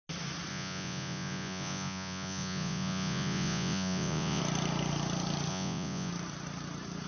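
A motor engine humming steadily, growing louder about two and a half seconds in and easing off near the end.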